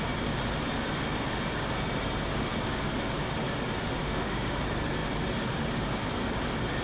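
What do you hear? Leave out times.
A steady, even rushing noise with a low rumble underneath, unchanging throughout, with no distinct events.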